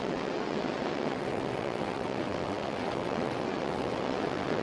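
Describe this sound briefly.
Steady hiss with a faint low hum underneath, the background noise of an old film soundtrack.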